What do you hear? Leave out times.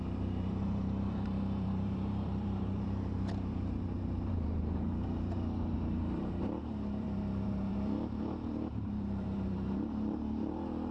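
ATV engine running under way, its pitch rising and falling with the throttle several times.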